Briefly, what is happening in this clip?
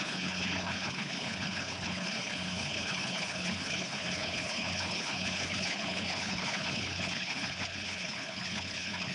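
Rice combine harvester running steadily at close range: a loud, even drone of its engine and harvesting machinery as it cuts and threshes rice.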